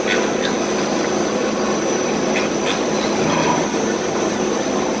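Steady machine-like hum with an even hiss and a thin, constant high whine, a few faint clicks over it.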